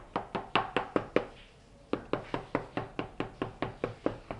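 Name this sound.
spatula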